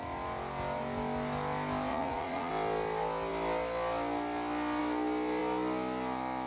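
Ford Coyote 5.0-litre DOHC V8 on an engine dyno making a full-throttle power pull, its pitch rising steadily as the revs climb past 7,000 rpm toward 8,000. The sound cuts off suddenly near the end.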